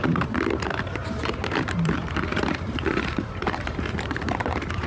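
Goats moving about, making a quick irregular stream of clicks, knocks and rustles.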